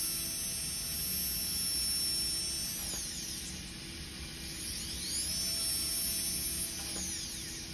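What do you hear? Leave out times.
Straight dental handpiece with a bur whining as it spins up to speed and runs steadily while trimming a polycarbonate crown form.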